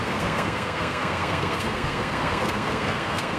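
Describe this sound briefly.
Steady running noise of a moving road vehicle, an even rumble and rush with a few faint ticks scattered through it.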